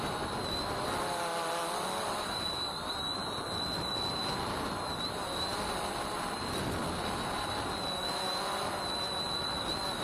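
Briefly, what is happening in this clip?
Walkera Voyager 3 quadcopter's electric motors and propellers running steadily in flight, a dense whir with a thin high whine on top.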